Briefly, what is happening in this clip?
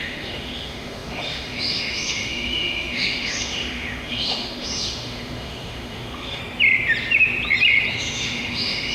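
Songbirds singing: a continuous chorus of chirps and trills.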